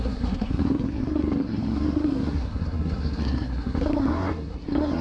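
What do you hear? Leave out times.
Can-Am Renegade 1000 XXC ATV's V-twin engine running on a trail ride, its pitch rising and falling as the throttle opens and closes, with clatter from the machine over rough ground.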